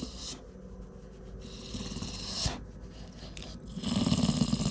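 A dog breathing noisily and snuffling close to the microphone: three long, rasping breaths of about a second each.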